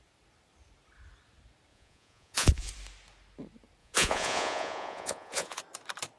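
Two rifle shots about a second and a half apart: the first a sharp crack with a deep boom, the second a loud report that rings on for about a second. A few quick sharp clicks follow, like a bolt being worked.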